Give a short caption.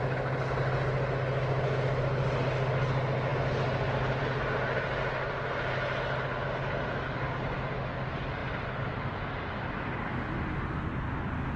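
Locomotive-hauled passenger train running past on the rails: steady rumble and wheel noise with a low hum, slowly fading as it draws away.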